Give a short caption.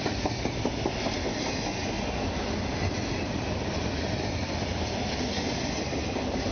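Norfolk Southern double-stack intermodal freight train passing close by: a steady rumble of steel wheels on rail from the container well cars, with many light clicks.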